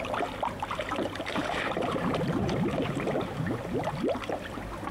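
Swimming-pool water splashing and sloshing as a child swims through it, a busy run of small irregular splashes.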